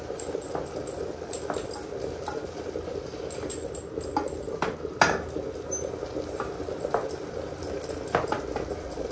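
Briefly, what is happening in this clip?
Mushrooms cooking in a steel pot as they are stirred with a wooden spoon: light sizzling, with scattered knocks and scrapes of spoon on pot, over a steady hum.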